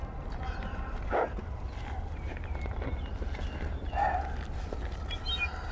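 Two short animal calls, a sharp one about one and a half seconds in and a softer one around four seconds, over a steady low rumble.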